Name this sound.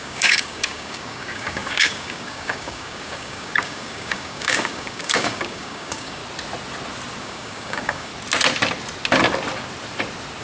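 clicks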